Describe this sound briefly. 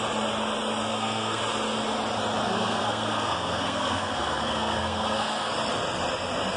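Engine-driven disinfectant sprayer running steadily: a constant drone with a hiss of spray.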